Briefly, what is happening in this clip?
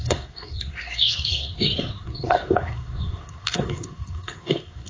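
Irregular sharp clicks and cracks of a European greenfinch husking black sunflower seeds on a wooden feeder tray, with short high chirps of small birds in between.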